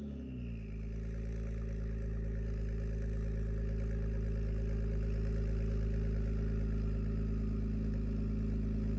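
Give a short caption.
Acura NSX Type S twin-turbo V6 exhaust through catted downpipes and a quad-tip system, revved in place.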